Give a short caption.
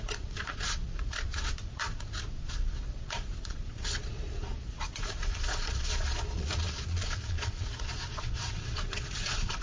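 Scissors snipping through several layers of folded paper: a run of faint, short snips and clicks.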